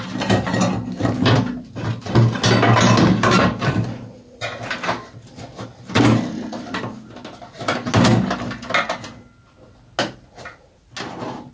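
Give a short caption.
Microwave oven being dismantled with a screwdriver.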